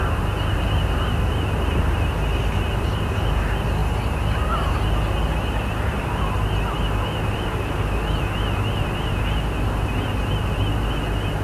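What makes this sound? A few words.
warbling tone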